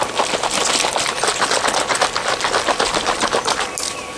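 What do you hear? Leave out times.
A metal can of two-part boat bottom coating shaken hard by hand.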